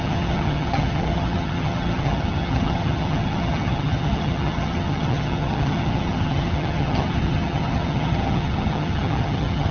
Meljska cesta, Maribor, Slovenia - corners for one minute
one minut for this corner: Meljska cesta 66